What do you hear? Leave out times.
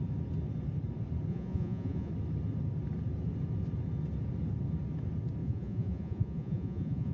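Cabin noise of an ATR turboprop airliner during its landing approach: a steady low propeller and engine drone with faint higher tones over it.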